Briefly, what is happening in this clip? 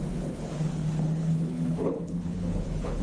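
A steady low rumble and hum of room noise, with faint scattered clicks.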